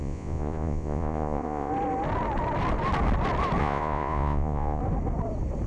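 Strong wind buffeting the microphone with a heavy rumble throughout. In the middle, a wavering whine rises and then falls over about four seconds.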